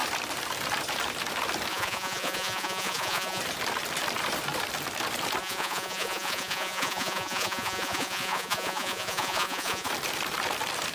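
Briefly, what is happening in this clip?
Hailstorm: a dense, steady clatter of hailstones pelting down on a wooden deck and the ground around it.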